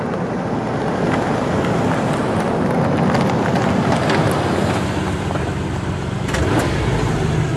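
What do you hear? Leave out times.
Pickup truck driving past on a paved road.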